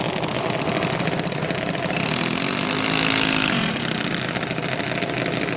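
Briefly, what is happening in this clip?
A dragster launching off the starting line, its engine climbing in pitch as it accelerates away down the track and grows fainter.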